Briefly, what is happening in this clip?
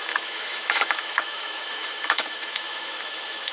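Plastic housing halves and internal parts of a Makita XDT15 cordless impact driver clicking and tapping as they are fitted back together by hand: irregular sharp clicks.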